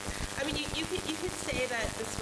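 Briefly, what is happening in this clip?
A person talking, faint and hard to make out, with dense crackling clicks over the voice.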